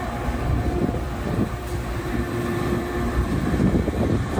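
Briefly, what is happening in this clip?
Passenger train running, heard from an open carriage window: a steady rumble of wheels on rail with wind, and repeated knocks from the track.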